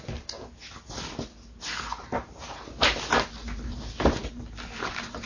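Pages of a folder being turned by hand: faint paper rustling with short flicks and light taps, coming every second or so.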